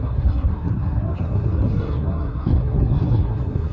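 Wind buffeting the microphone outdoors: a steady low rumble with no clear event in it.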